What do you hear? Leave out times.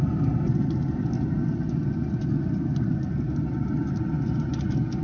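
Steady low rumble and hum of a running Traeger pellet grill, its fan going.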